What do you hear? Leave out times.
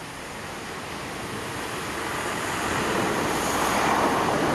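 Train passing close by.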